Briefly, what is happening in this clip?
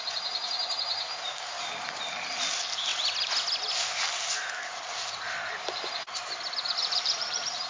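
Songbirds singing.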